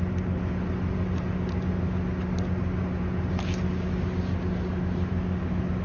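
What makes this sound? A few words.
ship machinery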